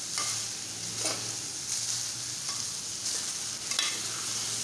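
A spoon stirs and scrapes chicken keema with peas in a steel pot over the steady sizzle of the cooking mince. Several sharper scrapes stand out, the loudest about four seconds in.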